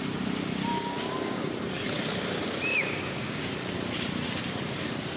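Outdoor ambience: a steady hiss with a faint, high, steady tone running through it. A short rising whistled call comes about half a second in, and a brief, sharper, high chirp about two and a half seconds in.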